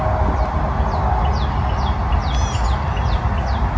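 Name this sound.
bird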